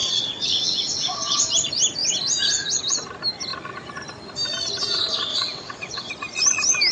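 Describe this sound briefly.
Baya weavers chattering at their nest colony.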